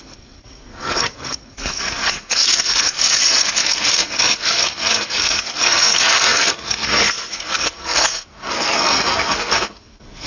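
A few light clicks, then a cardboard box of chocolate wafer rolls torn open and handled by hand: a long stretch of dense crackling and rustling of packaging, with sharp snaps of the tearing card.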